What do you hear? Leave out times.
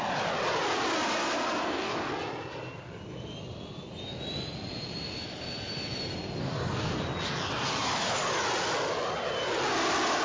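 Jet fighter engines as a formation of three takes off and passes low overhead.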